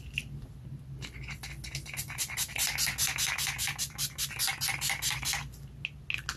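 Urban Decay All Nighter setting spray's pump mister being spritzed onto the face in a quick run of short sprays, several a second, starting about one and a half seconds in and stopping about five and a half seconds in.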